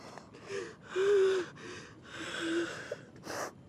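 A person crying: several ragged, gasping sobbing breaths, some with a faint voice, then a sharp intake of breath near the end.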